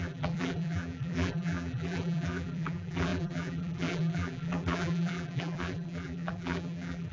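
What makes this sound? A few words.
motorcycle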